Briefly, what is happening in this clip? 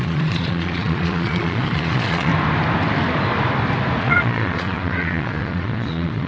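Steady outdoor background noise: a hiss over a low hum, with a few faint clicks and no meowing.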